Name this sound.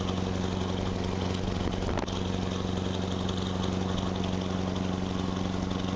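truck engine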